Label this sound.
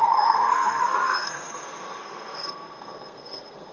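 breathing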